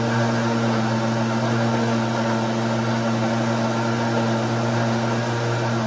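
Countertop blender motor running at a steady speed with a constant hum, blending a leafy green juice of kale, ginger and water. Near the end it is switched off and the motor winds down, its pitch falling.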